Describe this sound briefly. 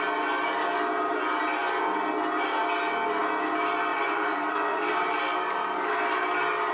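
Church bells ringing on and on, many overlapping tones at an even loudness.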